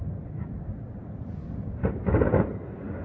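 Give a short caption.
Aerial fireworks shells bursting across the lake.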